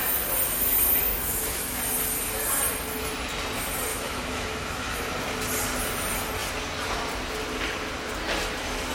Sanmin, Kaohsiung - The entrance to the underground passage